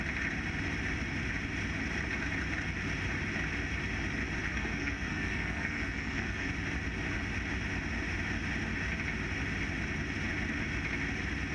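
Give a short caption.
Factory stock dirt-track race car's engine running hard at racing speed, heard from inside the cockpit: a loud, steady drone with no breaks.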